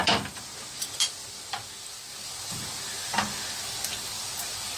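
Yoyo doughnut rings deep-frying in oil in a frying pan: a steady sizzle, with a sharp clatter of a metal spoon on the pan right at the start and a few light taps later as the doughnuts are turned.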